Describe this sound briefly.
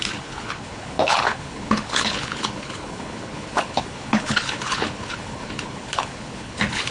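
A metal spoon scooping gritty potting mix from a plastic tray and tipping it into a plastic pot: scattered scrapes, small rattles and clicks of grains against plastic, with short pauses between scoops.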